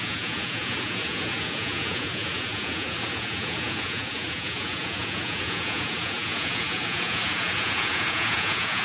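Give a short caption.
Oxy-fuel cutting torches on a multi-torch gantry machine hissing steadily as they cut through steel plate.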